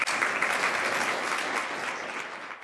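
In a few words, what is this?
applause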